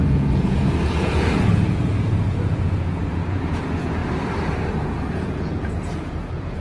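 A vehicle engine running, a low steady rumble that slowly fades away.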